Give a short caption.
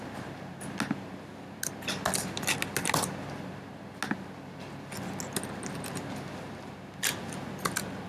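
Computer keyboard keystrokes and mouse clicks, scattered and irregular, as a formula is typed and entered; the clicks are faint over low room tone.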